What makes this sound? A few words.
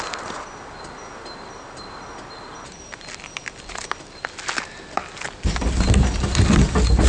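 footsteps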